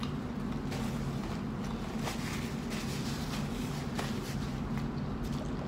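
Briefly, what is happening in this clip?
Close-up chewing and soft, wet squishy mouth noises of a person eating a burrito, with scattered small clicks and crackles, over a steady low hum in the room.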